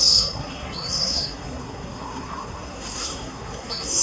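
Macaques giving short, high-pitched squeaky calls, about four of them roughly a second apart, each rising quickly and then holding its pitch.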